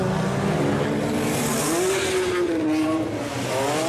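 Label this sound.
race car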